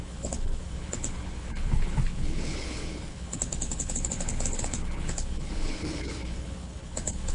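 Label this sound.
computer mouse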